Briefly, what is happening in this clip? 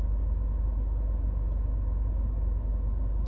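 Steady low hum of the idling Proton X70, its 1.8-litre turbocharged four-cylinder engine and cabin climate fan running, heard from inside the cabin. A few faint clicks come now and then.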